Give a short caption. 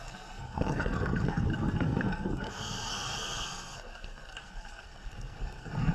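Scuba breathing heard underwater through a demand regulator: a low rush of exhaled bubbles.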